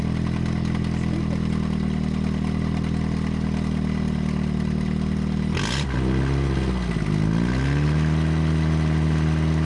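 1998 Toyota Corolla four-cylinder engine running with the hood open, being run to destruction with sand in it. It runs steadily for about six seconds; then there is a sharp click, and the engine speed sags and picks back up, settling at a faster steady speed.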